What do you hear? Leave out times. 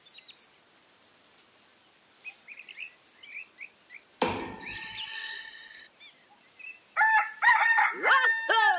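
Scraping and crackling of a small batch of wet cement mix being poured and worked with small tools.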